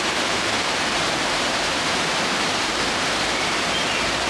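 Steady, even hiss of outdoor background noise, with no clear rhythm or tone in it.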